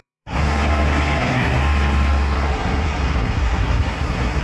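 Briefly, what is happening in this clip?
City buses and road traffic: bus engines running and pulling past amid passing cars.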